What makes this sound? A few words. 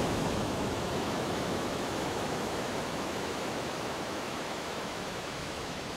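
ambient noise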